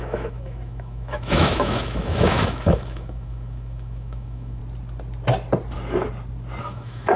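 Plastic toy skate-ramp pieces being handled: a short rustle, then a few light clicks and knocks as the pieces are set against each other.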